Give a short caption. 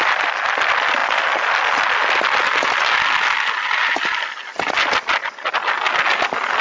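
Riding noise of bicycles rolling along a paved road: a steady hiss of tyres and moving air.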